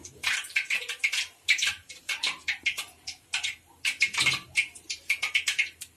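Metal cookie cutters pressed and twisted through sesame-coated dough onto a wooden board: a quick, irregular run of short scratchy clicks and scrapes.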